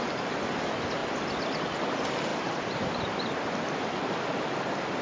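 Shallow river riffle flowing over stones: a steady, even rush of running water.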